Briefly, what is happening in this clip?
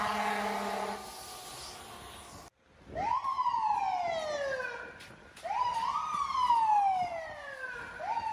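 Emergency vehicle siren gliding.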